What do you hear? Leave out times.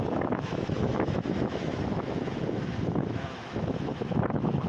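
A Claas combine harvester and a tractor running alongside it, buried under heavy wind buffeting on the microphone that rises and falls in gusts.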